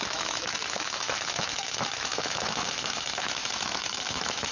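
Several paintball markers firing rapid strings of shots at once, a dense and continuous popping with no let-up.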